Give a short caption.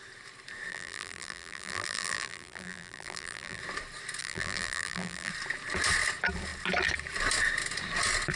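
Scattered knocks and scuffs from a trail bike being handled on a rocky track.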